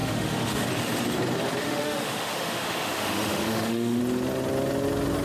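Engine and exhaust of a lowered sedan pulling away, its note rising steadily from about halfway in.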